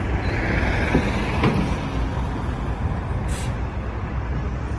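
Street traffic with a city bus's engine running close by: a steady low rumble, a few faint knocks, and a short high hiss about three and a half seconds in.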